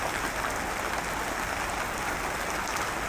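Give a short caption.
Steady, even rain-like hiss with scattered faint crackles, the masking background of a subliminal-affirmation track.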